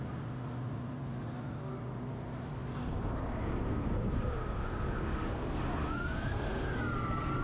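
S&S Space Shot drop tower launching: a steady rushing noise that grows louder about three seconds in as the seats are shot up the tower by compressed air, with a wavering high tone rising and falling near the end.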